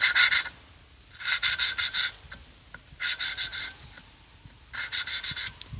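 Valve being hand-lapped into its seat in a Suzuki RMZ450 cylinder head: a suction-cup grinding stick spun back and forth between the palms, the valve face grinding against the seat in fine grinding paste. Four spells of quick rasping strokes, about a second each, with short pauses between.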